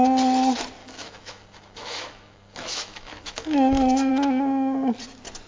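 White polystyrene foam board squeaking twice under the hands as it is gripped and tilted, each squeak a steady tone about a second and a half long, the second beginning about three and a half seconds in.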